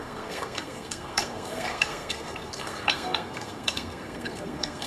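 Chopsticks clicking and scraping against porcelain rice bowls as two people shovel in rice, a run of light, irregular clinks.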